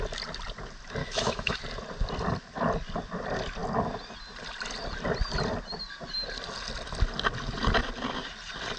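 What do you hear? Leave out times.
Shallow seawater sloshing and lapping around a handheld camera held at the surface, with short splashes and knocks as it moves through the water.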